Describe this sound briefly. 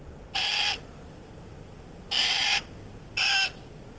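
Currawongs calling.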